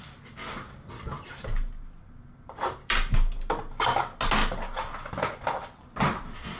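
Light handling noise: a scatter of short clicks, taps and rustles, mostly between about two and a half and six and a half seconds in.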